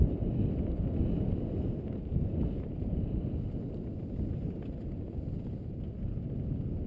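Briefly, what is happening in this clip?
Wind buffeting a helmet camera's microphone together with a mountain bike's tyres and frame rattling over a dry dirt downhill trail, a continuous rumble that swells and eases with speed.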